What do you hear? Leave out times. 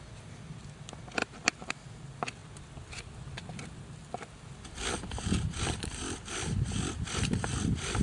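A knife blade cutting into dry wood in single sharp clicks as a stick is whittled.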